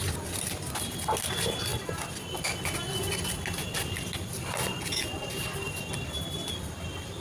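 Banana-leaf parcel being handled and tied with thread: faint crinkling and rustling of the leaf with a few sharp clicks, the loudest about one and a half seconds in and again past the middle.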